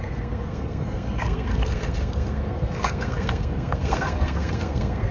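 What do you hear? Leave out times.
River water splashing and trickling as a Labrador puppy is bathed, with a few short splashes over a steady low rumble.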